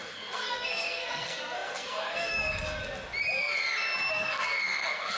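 Murmur of a gym crowd during a basketball free throw, with a few sharp ball knocks and brief high sneaker squeaks on the hardwood floor, busiest from about three and a half seconds in as the shot goes up and players move in for the rebound.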